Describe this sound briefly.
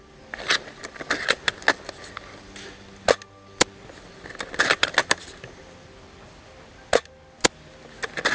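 Airsoft guns firing: sharp single pops and short irregular clusters of shots.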